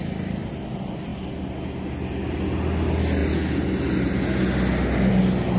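A vehicle engine running steadily, its hum growing louder about halfway through and holding there.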